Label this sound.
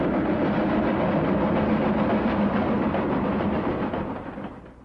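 steam locomotive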